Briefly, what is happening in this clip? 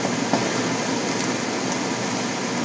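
Diced chicken, onion and garlic sizzling steadily in oil in a nonstick frying pan.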